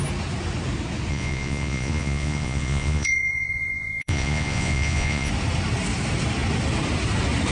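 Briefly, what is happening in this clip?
Busy street-market ambience: a steady wash of voices and road traffic.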